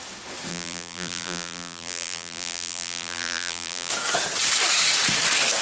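Packaging rustling and crinkling as a gift is pulled out of a cardboard box, getting louder over the last two seconds.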